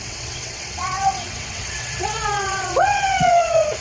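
High-pitched voices calling out in long drawn-out cries that fall in pitch. A short one comes about a second in, then several overlap through the second half, over a steady low rumble.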